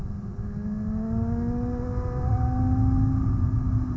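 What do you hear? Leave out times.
Sportbike engine heard from the bike itself under heavy wind rush.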